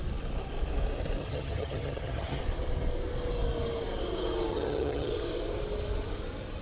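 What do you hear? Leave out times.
Twin 64 mm electric ducted fans of an Arrows F-15 RC model jet whining in flight.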